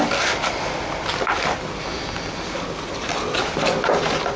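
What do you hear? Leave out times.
Pet rats nosing and scratching at a moulded-pulp egg box: scattered light taps and scrapes.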